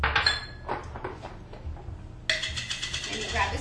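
Kitchenware clinking and scraping against a glass bowl: a sharp clink about a quarter second in, a few light knocks, then a scrape over the last second and a half as chopped onion goes into the dip.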